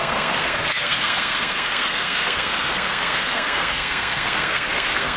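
Ice-rink noise during hockey play: a steady hiss of skates on the ice under the hum of the arena.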